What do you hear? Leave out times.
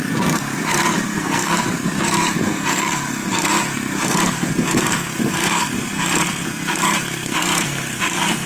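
Walk-behind airless paint striping machine running.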